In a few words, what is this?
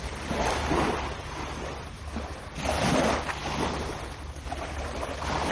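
waves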